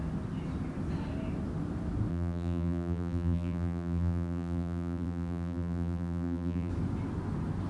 Listening to rumbling thunder in the room and the recorder is facing the window. Strong wind and it is making the leaves knocking the window glass. In the background is the tv sound and the busy road nearby.
Kampung Batu Hampar, Melaka, Malaysia